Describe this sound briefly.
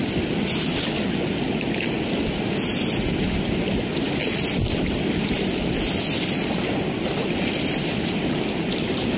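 Steady rush of water pouring through a weir's sluice gate.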